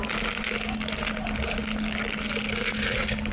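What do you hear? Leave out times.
A plastic milk packet crinkles and rustles as it is squeezed to pour milk into a mixer-grinder jar.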